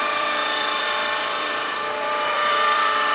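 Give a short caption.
A 40 x 160 Samstar engine lathe starts suddenly and runs steadily, its gears giving a whine made of several steady tones.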